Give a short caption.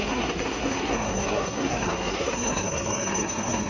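Rail wagons loaded with long rail panels rolling along the track with a steady rumble.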